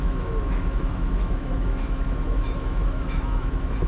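Steady low machinery rumble with a faint steady hum over it and a few faint clicks.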